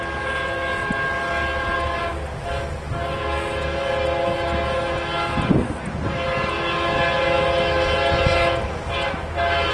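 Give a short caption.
CSX diesel freight locomotive's air horn sounding a multi-note chord in a series of long blasts with short breaks, growing louder as the train approaches.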